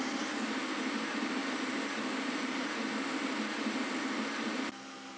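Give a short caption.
Creality K1 3D printer running a print at 300% speed.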